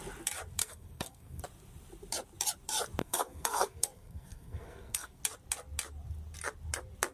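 Metal spatula scraping and clinking against a wok while stir-frying cabbage, in irregular strokes, busiest in the middle.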